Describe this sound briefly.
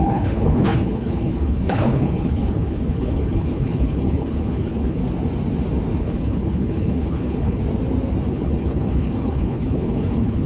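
Door of an E4 series Shinkansen closing.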